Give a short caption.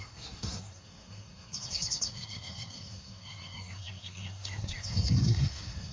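Small birds chirping in quick repeated trills, over a faint steady hiss of small fish frying in hot oil, with a few low thuds.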